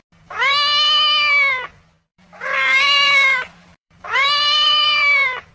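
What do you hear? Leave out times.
A domestic cat meowing.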